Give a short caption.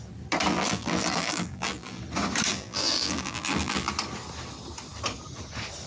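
A VHS cassette being handled and pushed into the tape slot of a VCR.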